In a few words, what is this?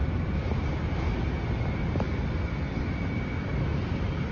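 ambient noise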